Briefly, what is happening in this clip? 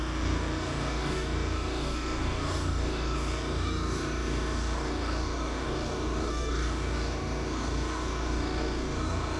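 An engine running steadily at constant speed.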